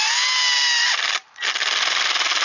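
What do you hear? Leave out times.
Ridgid 18-volt Gen5X cordless reciprocating saw with a brushed motor, its blade on a wooden stump, running in three bursts with a loud rattle and a motor whine that wavers in pitch.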